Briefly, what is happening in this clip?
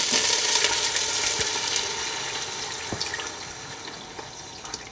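Vegetable broth pouring from a carton into a stainless steel pot of hot sautéed onion, garlic and squash, splashing and sizzling as it hits the hot pan.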